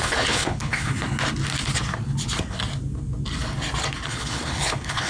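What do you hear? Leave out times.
Sheets of printed paper rustling as a stack of plan pages is leafed through and turned by hand, in irregular light crinkles and rubs.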